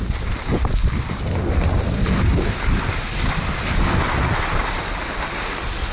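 Wind buffeting the microphone: an uneven low rumble with a hiss above it, and a single sharp knock about half a second in.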